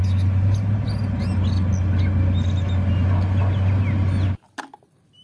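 Komatsu hydraulic excavator's diesel engine running steadily as it digs, a low even drone with birds chirping over it. It cuts off suddenly near the end.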